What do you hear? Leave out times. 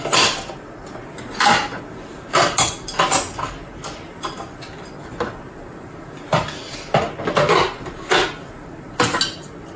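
Irregular clicks, knocks and clatter of kitchenware being handled, as the parts of a vertical slow juicer are fitted together and a mug is set down under its spout.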